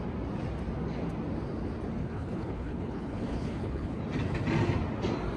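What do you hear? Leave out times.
Steady low rumble of city street traffic.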